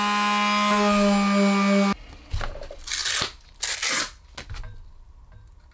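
Electric detail palm sander running with a steady hum while sanding a seam on EVA foam. It cuts off abruptly a little over one and a half seconds in, followed by a few short rasping scrapes and rustles of sandpaper sheets being handled.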